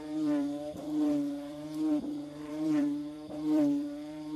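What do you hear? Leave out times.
Khmer kite hummer (ek), a bamboo bow strung with a palm-leaf strip, whirled through the air and droning.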